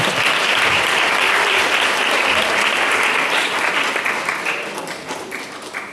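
Audience applauding, thinning out and dying away over the last couple of seconds.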